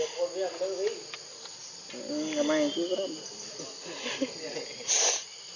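Insects keep up a steady high buzz in the background. Wavering, voice-like calls come near the start and again in the middle. A short, sharp burst of noise, the loudest sound, comes about four and a half seconds in.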